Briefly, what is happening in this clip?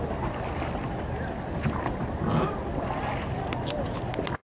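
Open-air ambience aboard a small boat on a river: a steady wash of water noise with faint wavering calls or creaks and a few light knocks.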